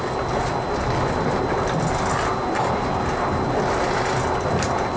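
Cabin noise of the Kirakira Uetsu, a 485-series electric train, running at speed: a steady rumble of wheels on rail with a few sharp clicks, swelling slightly in the middle as it runs through a station.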